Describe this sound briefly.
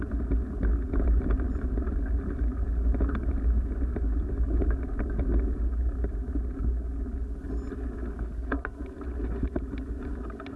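Wind buffeting the microphone of a moving body-worn camera: a steady low rumble, with scattered knocks and scuffs from the jolting camera.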